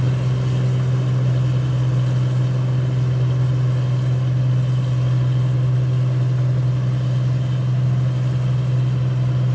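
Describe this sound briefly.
A machine's motor running with a steady, unchanging low hum.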